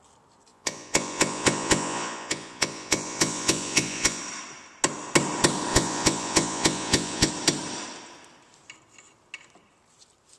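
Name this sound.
hammer and chisel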